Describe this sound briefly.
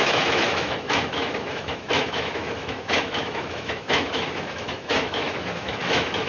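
Old belt-driven mill machinery running, its iron shafts and rods knocking in a steady, rhythmic clatter that sounds like a train going along the rails.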